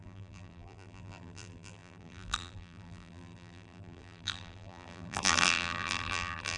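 Brass kitchen utensils being handled: scattered light clinks and two sharper knocks, then near the end a loud run of metal clattering and rattling together, with ringing tones.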